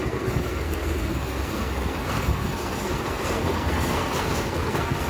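Diesel tractor engine running as the tractor drives past at close range pulling a water tanker trailer: a loud, steady low rumble.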